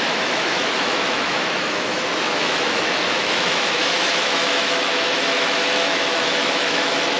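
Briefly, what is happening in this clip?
A quadcopter fishing drone's rotors whining overhead, a hum of several tones that grows as the drone comes in and hovers close.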